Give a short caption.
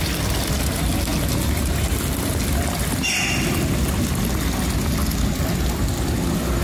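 Rainwater runoff pouring and trickling steadily into a pond.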